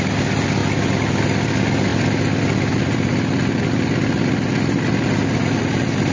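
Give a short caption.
Large band sawmill running as it cuts through a big log, a loud steady mechanical drone that holds the same pitch throughout.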